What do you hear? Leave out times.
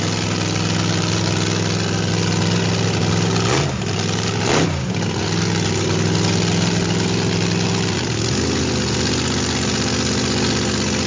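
Drag-racing car's engine idling loudly and steadily.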